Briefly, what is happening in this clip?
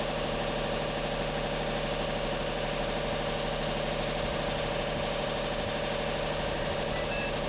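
Heavy crane's diesel engine running at a steady idle.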